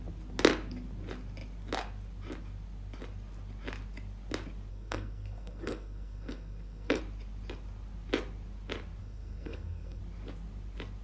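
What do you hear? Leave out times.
Dry Yampol chalk with a paste being chewed close to the microphone.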